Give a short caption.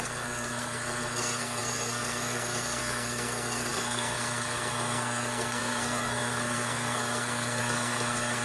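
Lathe running with a brass clock barrel spinning in the chuck.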